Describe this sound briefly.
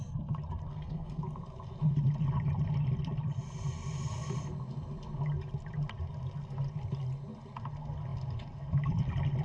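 Underwater sound of a scuba diver breathing through a regulator.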